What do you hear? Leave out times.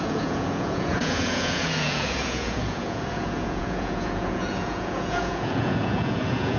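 Street traffic noise: vehicle engines running and passing.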